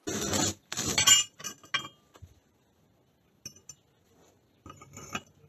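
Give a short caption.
Steel workshop parts clinking, knocking and scraping as they are handled and set down on a wooden workbench: a pipe clamp with its bolt, a steel pipe and a welded plate socket.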